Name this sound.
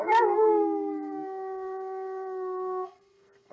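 dog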